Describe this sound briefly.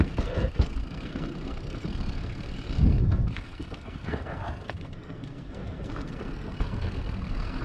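Mountain bike descending a rough dirt trail: steady wind and tyre noise with the frame and chain rattling and irregular knocks over bumps.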